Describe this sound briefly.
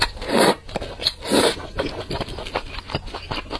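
Close-miked eating of a spicy stew: steady wet chewing and crunching.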